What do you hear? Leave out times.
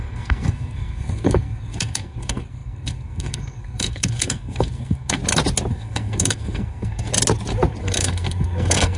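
Irregular sharp metallic clicks and clinks of an 8 mm socket and ratchet working the one bolt that holds a blower motor resistor.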